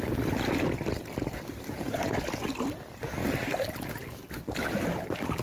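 Double-bladed paddle strokes from an inflatable kayak, each dip and pull stirring a swell of water noise in calm water, about five strokes in a steady rhythm.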